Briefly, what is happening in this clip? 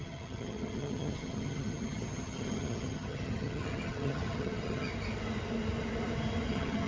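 Intermodal freight train rolling past, its wagons making a steady rumble on the rails with faint wheel squeal now and then.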